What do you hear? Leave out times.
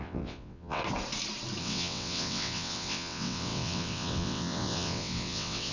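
A kitchen tap runs into the sink in a steady rush of water for dish cleanup.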